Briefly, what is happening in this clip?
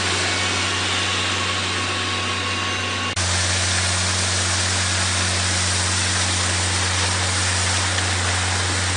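John Deere 5100R tractor's diesel engine running at a steady speed, driving hydraulic rotary brushes that scrub weeds from paving with a steady hiss.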